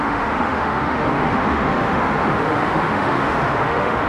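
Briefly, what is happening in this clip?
Road traffic on a busy multi-lane city street: a steady rush of passing cars that grows gradually louder.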